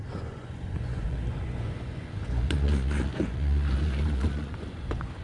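Range Rover Sport's engine running with a low, steady rumble as it crawls over a rocky trail, getting louder about halfway through, with a few sharp crunches and clicks of loose stones.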